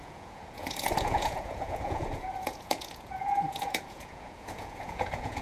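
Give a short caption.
Domestic pigeons cooing, a few short low coos, mixed with a louder spell of rustling and wing flapping from the birds in the coop.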